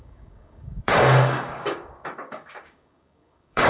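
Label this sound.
pistol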